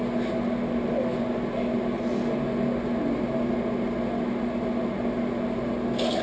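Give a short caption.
A man urinating into a toilet bowl: a steady stream of liquid splashing into water, over a steady low hum.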